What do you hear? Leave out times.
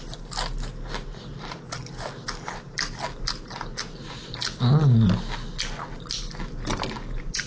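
A person chewing crunchy breakfast food close to the microphone: many crisp crunches and wet mouth clicks.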